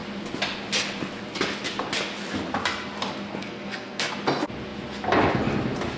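Steel truck cab door being handled and fitted onto its hinges: scattered metal knocks and clanks, with a louder scrape about five seconds in.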